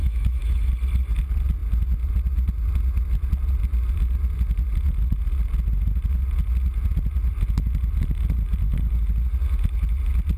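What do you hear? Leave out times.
Wind buffeting the microphone of a bike-mounted camera on a fast road-bike descent: a steady, loud low rumble.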